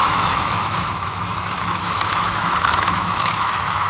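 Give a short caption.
Battery-powered toy MRT train running round a plastic track, its small electric motor and gearbox whirring steadily.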